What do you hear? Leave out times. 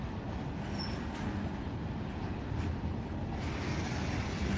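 Loaded BOXN wagons of a long freight train rolling steadily past, a continuous rumble and clatter of steel wheels on rail.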